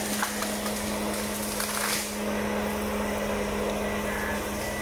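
Ponsse Ergo forestry harvester running steadily with a constant engine hum, with a few short cracks near the start and a brief rushing noise about one and a half seconds in.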